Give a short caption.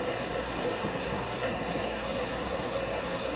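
York gas furnace firing: the inducer draft blower motor running steadily together with the lit gas burners, a constant whooshing hum with steady tones through it.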